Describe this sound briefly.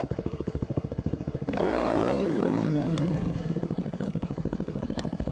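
Yamaha WR250's single-cylinder four-stroke engine idling with several short throttle revs, with a few knocks and scrapes.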